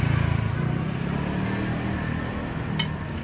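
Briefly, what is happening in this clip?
A motor vehicle passing close by.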